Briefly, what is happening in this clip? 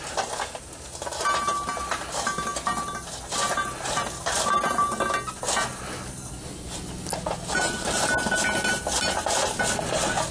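Hot charcoal briquettes tipped from a metal chimney starter and clattering onto a Lodge No. 12 cast-iron Dutch oven lid.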